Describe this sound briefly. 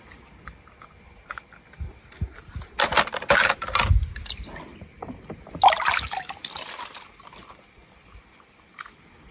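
Water splashing and dripping in a plastic tub as small die-cast toy cars are dipped in by hand and lifted out.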